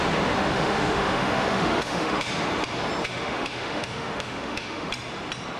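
Motorcycle wheel rim roll forming machine running with a loud, steady mechanical noise. About one and a half seconds in, regular ringing metallic clanks start, about two and a half a second.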